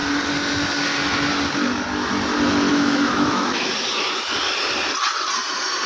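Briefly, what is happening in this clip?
Electric pressure washer's motor and pump running with a steady hum while the water jet hisses from the spray gun.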